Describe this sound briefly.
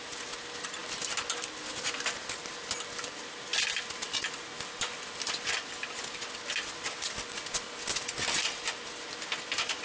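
Irregular metallic clinks, clicks and rattles from metal parts being handled at a riding mower's rear frame as its transaxle is worked into place, over a faint steady hum.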